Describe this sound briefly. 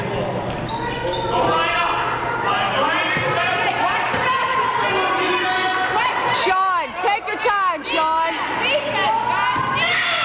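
A basketball dribbling on a hardwood gym floor amid many voices talking and shouting, echoing in the hall.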